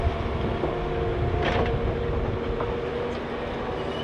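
Liebherr R950 SME crawler excavator's diesel engine working under load, with a steady hydraulic whine, as it lifts and slews a full bucket of soil and stones. A knock comes at the start and a short hiss just before two seconds in.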